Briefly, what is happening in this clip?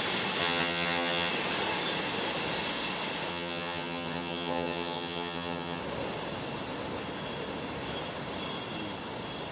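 Freight train of covered sliding-wall wagons rolling past and drawing away, the wheel rumble fading.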